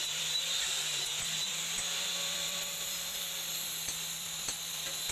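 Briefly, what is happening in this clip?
Handheld angle grinder running steadily, its disc grinding the steel blade of a meat cleaver with a constant motor hum and a high hiss of abrasive on metal.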